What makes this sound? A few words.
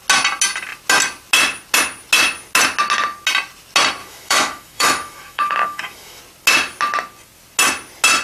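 hammer on anvil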